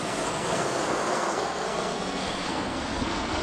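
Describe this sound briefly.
Jet engines of Boeing 737 Classic airliners, CFM56-3 turbofans. First a 737-300 runs on the runway with a loud, steady rumble and a high whine.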